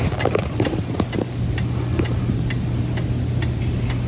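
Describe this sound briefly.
Vintage German three-weight cuckoo clock ticking steadily, its escapement giving even clicks over a steady low hum.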